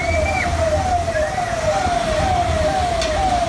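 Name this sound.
siren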